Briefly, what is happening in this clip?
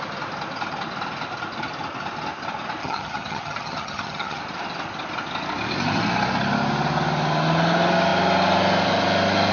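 The 3.0-litre MerCruiser four-cylinder inboard engine of a 1988 Sea Ray Seville bowrider, running on the trailer.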